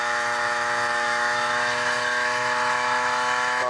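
Pulse motor running: a magnet rotor spinning at steady speed over a multi-layer toroidal coil driven by its pulse circuit, giving an even, unchanging hum with a whine of many overtones above it.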